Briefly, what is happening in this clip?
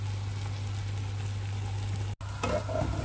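Omelette frying in oil in a nonstick pan: a steady sizzle with fine crackling over a low hum.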